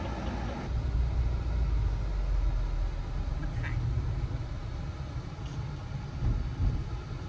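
Low, steady rumble of a car heard from inside the cabin, engine and road noise with no speech over it.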